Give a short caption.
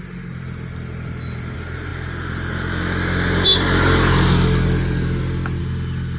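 A vehicle passing on the road.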